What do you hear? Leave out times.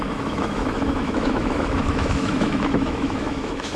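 Mountain bike ridden along a rough, narrow dirt trail: a steady rush of tyre and trail noise with scattered knocks and rattles as the bike goes over bumps.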